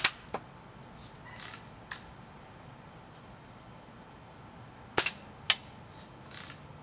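Two shots from a spring-powered Buck BB gun, about five seconds apart. Each is a sharp snap followed about a third of a second later by a shorter click, then a few fainter rustling noises.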